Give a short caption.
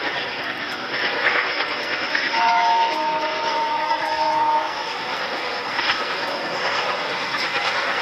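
Passenger train running across a bridge: a steady rumble of wheels on rail with a faint clickety-clack. The locomotive's horn sounds two long blasts of several notes at once.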